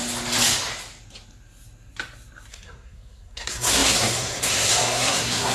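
Overhead garage door opener running with a steady motor hum and the door rumbling along its tracks. It stops about a second in; after a quiet stretch with one click, there is a thump and the opener starts running again about four seconds in.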